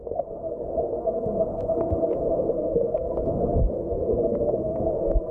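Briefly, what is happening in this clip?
Underwater ambience recorded by a submerged camera.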